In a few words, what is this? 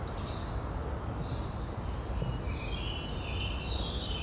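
birds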